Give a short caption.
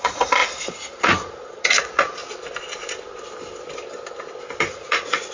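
Scattered small metallic clicks and clinks as a boat cabin-door mortise lock and a screwdriver are handled during reassembly.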